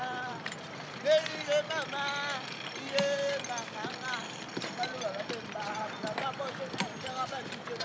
Avenue de Lecole, Kinshasa, République démocratique du Congo - stone quarry
People break stones, hammering, talking and singing.